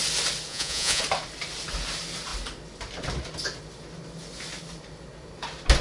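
Kitchen handling sounds: light rustling and clatter of things being moved about, with a sharp knock about five and a half seconds in.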